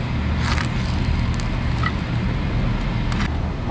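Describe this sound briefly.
Metal spatula scraping and clicking against a charcoal grill's grate while grilled fish fillets are lifted off, over a steady low background rumble.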